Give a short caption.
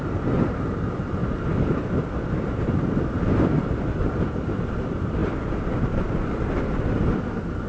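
Single-cylinder Honda CG 160 Fan motorcycle engine running as the bike pulls through a junction and picks up speed down a street, with wind noise over the microphone rising steadily as the speed builds.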